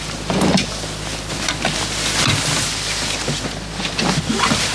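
Clothes hangers sliding and clicking against a metal closet rail as garments are shoved along it, with short scrapes and fabric rustling between the clicks. A steady low hum lies underneath.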